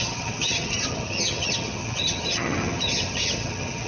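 Small birds chirping, short high chirps coming several times a second, over a faint steady low hum.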